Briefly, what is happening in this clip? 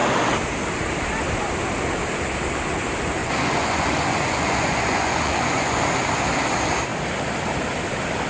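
Mountain stream rushing over rocks and cobbles: a steady noise of flowing water that changes abruptly in loudness and tone several times.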